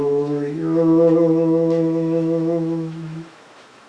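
A man's solo voice chanting unaccompanied in plainchant, held notes stepping slightly upward, the last held steady for over two seconds and ending about three seconds in.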